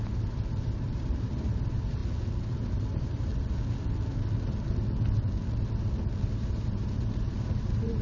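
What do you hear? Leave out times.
Car cabin road noise at motorway speed on a wet road: a steady low rumble of tyres and engine heard from inside the car.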